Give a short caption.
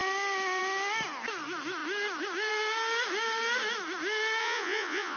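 Two-stroke chainsaw running under load, its engine pitch rising and dipping over and over as it cuts into wood.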